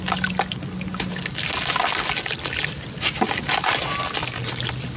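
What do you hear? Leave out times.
Wet red dirt block squeezed and crumbled by hand in a basin of muddy water: water sloshing and dripping, with irregular sharp wet splats and crackles as pieces break off.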